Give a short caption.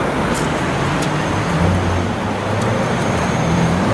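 Koenigsegg CCX's twin-supercharged V8 running at low revs in slow traffic.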